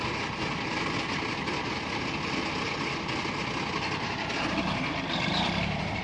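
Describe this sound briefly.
Diesel engine of a loaded wood-chip semi truck running as the rig pulls through mud.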